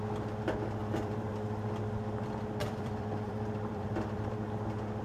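Butter-and-wine pan sauce sizzling steadily in a grill skillet on an electric burner, with a few light clicks of the pan, over the steady hum of a kitchen fan.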